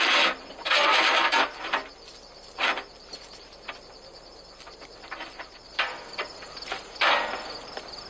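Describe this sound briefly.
Shoes scuffing and knocking on the loader arm and hood of a Kubota B2650 compact tractor as it is climbed, in scattered short knocks.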